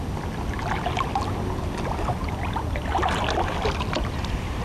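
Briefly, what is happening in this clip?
Canoe on calm water: small irregular splashes, drips and lapping against the hull, over a low rumble of wind on the microphone.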